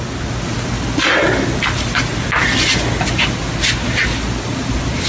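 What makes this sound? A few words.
breathing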